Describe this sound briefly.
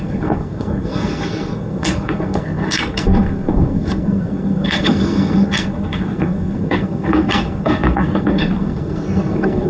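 Scattered small clicks and taps as hands and a screwdriver tip work thin antenna cables and connectors inside the opened plastic case of a DJI Phantom 3 Standard remote controller, with a faint steady hum underneath.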